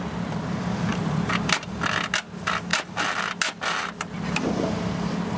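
A hand file rasping in a run of quick, irregular strokes from about one and a half to four and a half seconds in, cutting a notch into the grille's aluminum bottom piece. The Rialta camper's engine idles with a steady low hum underneath.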